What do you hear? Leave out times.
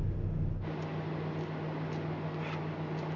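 About a dozen hammer blows on a semi-trailer's stuck tandem slider locking pins, sharp separate strikes in quick clusters, struck to free the pins so the axles can be slid. A steady hiss comes before them, and a low steady hum sets in after.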